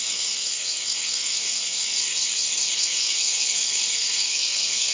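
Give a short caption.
A dense chorus of summer insects: a steady, high-pitched shrilling with a fast pulsing texture.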